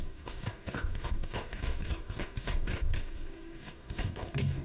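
A tarot deck being shuffled by hand: a fast, uneven run of soft card clicks and flicks.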